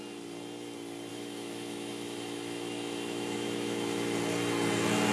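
Small gasoline engine of a walk-behind lawn mower running at a steady speed while mowing, growing steadily louder as the mower comes closer.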